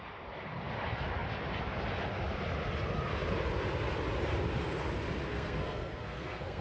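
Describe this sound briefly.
Jet airliners passing low overhead on landing approach, one after another: first a four-engined Airbus A380.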